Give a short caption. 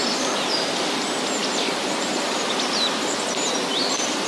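Shallow stream running over rocks, a steady rush of water, with many small birds chirping in short high calls throughout.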